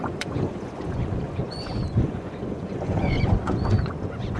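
Birds calling over the water: a few short, high, arched calls, over steady wind buffeting the microphone.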